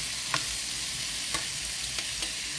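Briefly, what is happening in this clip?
Raw shrimp frying in butter with garlic and herbs in a nonstick frying pan.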